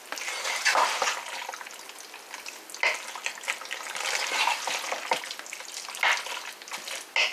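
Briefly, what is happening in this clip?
A wooden spoon stirring chopped chicken, vegetables and cream soup in a crockpot: irregular swishing and scraping.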